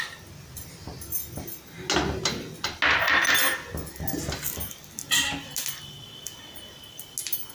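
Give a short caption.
A metal spoon clinking and scraping as a spoonful of solid ghee is scooped and dropped into an empty aluminium kadhai.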